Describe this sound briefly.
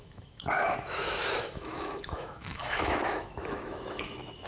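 Close-miked chewing of a hand-fed mouthful of rice and pork: irregular wet smacks and clicks, coming in louder spells.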